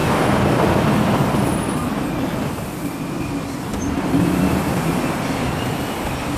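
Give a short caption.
Diesel engines of wheel loaders running and revving as they work, swelling and easing.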